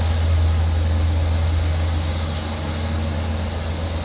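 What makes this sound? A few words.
diesel engine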